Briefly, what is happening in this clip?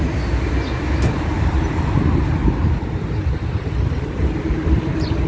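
Steady road traffic: car engines and tyres running past.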